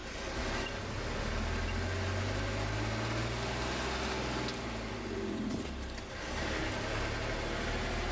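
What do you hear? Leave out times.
Magirus truck engine pulling away uphill through the gears of its unsynchronised gearbox. The engine note rises slowly in each gear.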